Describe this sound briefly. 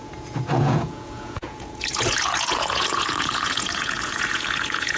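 Coffee poured from a carafe into a ceramic mug.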